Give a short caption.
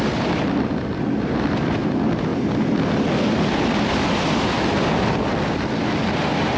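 Vekoma steel roller coaster train running at speed, its wheels rumbling on the track under a steady rush of wind over the on-board microphone.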